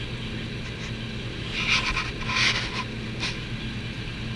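Handling noise from a plush toy's fur and fingers rubbing close to the microphone: a few short scratchy rustles, about one and a half, two and a half and three seconds in, over a steady low hum.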